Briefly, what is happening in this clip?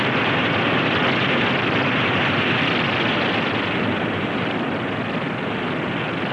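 Corporal missile's acid-aniline liquid-fuel rocket motor firing at launch and lift-off.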